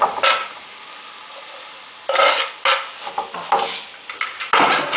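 Sliced red onions tipped from a wooden cutting board into a nonstick frying pan of hot olive oil, sizzling softly. Several sharp scrapes and knocks of the board against the pan, loudest near the middle and near the end.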